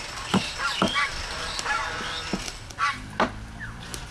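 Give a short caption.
A cleaver chopping raw chicken feet on a thick wooden chopping block: about eight sharp chops at uneven intervals.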